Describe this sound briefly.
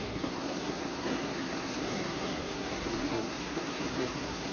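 A chain-link fence weaving machine runs steadily, a continuous mechanical noise with a held hum.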